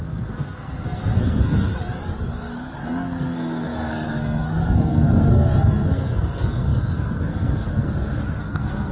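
Radio-controlled model jet aircraft flying past overhead. Its engine sound swells to its loudest about four and a half to five and a half seconds in, then eases off.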